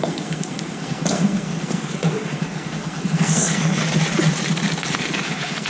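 Mountain bikes rolling off over a dry dirt trail: faint scattered clicks and crunches from tyres and bike parts over a low steady hum, with one short high-pitched chirp about three seconds in.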